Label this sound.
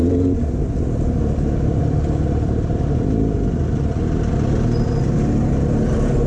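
motorcycle engine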